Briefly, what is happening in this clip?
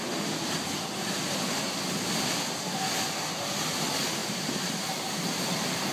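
A freight train of container wagons passing through a station at speed.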